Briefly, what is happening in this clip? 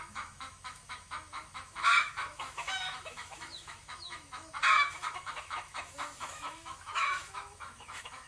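Chickens clucking, a string of loud bursts of rapid clucks.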